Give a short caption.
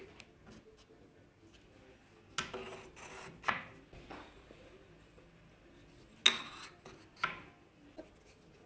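Small aluminium angle pieces and wood blocks handled on a metal saw table, with light rubs, scrapes and knocks.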